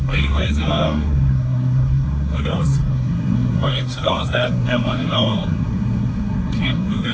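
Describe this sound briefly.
Cabin noise of a 2018 Honda Civic Hatchback Sport with CVT cruising at highway speed: a steady low engine and road drone whose pitch sways gently.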